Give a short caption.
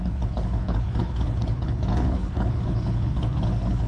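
Road traffic at a city intersection: the engines of a touring motorcycle and passing cars running, a steady low rumble with faint clatter on top.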